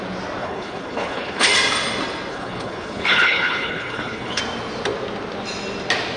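Metal gym equipment clanking: two loud ringing clanks about a second and a half apart, then a few lighter clicks.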